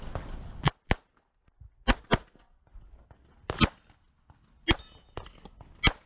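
Semi-automatic pistol shots from a competition run, fired mostly in quick pairs about a quarter second apart with short pauses between the pairs. The first shots come about half a second in.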